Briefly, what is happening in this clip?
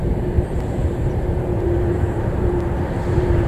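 Boeing 747-400F freighter's four Pratt & Whitney PW4062A turbofans at climb power after takeoff: a steady low jet rumble with a faint steady hum, growing gradually louder.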